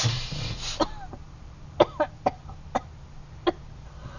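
A woman's loud, rough breath, then a string of short, sharp coughs about two seconds in.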